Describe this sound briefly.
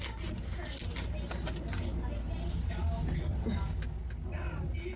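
Paper cards and plastic binder sleeves being handled.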